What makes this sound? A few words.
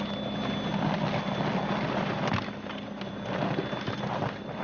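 snowblower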